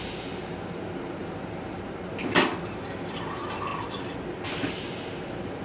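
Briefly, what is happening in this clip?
Stainless steel toilet on an MTA Metro-North M7 railcar flushing.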